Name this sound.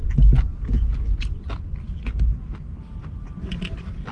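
chewing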